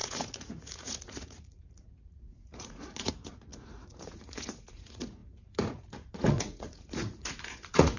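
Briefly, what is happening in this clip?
Crinkling of the plastic protective wrap on a new headlight assembly, with scattered clicks and knocks as the housing is handled and pushed into place on its guide pins.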